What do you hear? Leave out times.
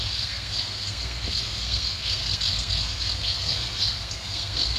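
Outdoor ambience of insects chirping in a high-pitched chorus that pulses unevenly.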